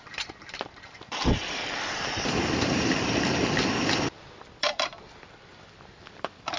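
Cooking in a fry-bake pan on a camp stove: light clicks and knocks, then a steady hiss for about three seconds that begins with a thump and cuts off suddenly. After it comes a short ringing metal clink and a few more clicks.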